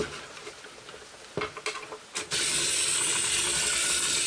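Small N20 gear motor on 5 volts driving the slew gear of a model excavator, turning its upper body: a steady gear whir that starts about halfway through and runs for about two seconds, after a few faint clicks.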